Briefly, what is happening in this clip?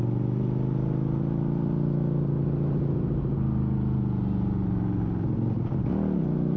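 QJMotor SRV400 V-twin motorcycle engine running under way, its pitch rising as it accelerates and falling as it eases off, several times over.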